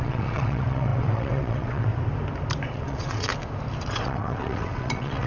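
Metal spoon and wooden chopsticks clicking and scraping against a ceramic soup bowl while eating noodle soup, with a cluster of clicks about two and a half to three and a half seconds in, over a steady low rumble of street traffic.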